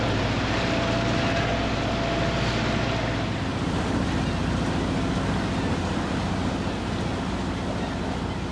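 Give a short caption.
A boat's engine runs with a low steady hum under wind and water noise.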